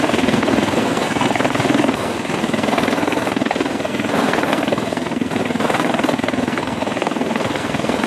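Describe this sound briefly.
MV-22B Osprey tiltrotor running: its twin turboshaft engines and large proprotors make a loud, steady drone.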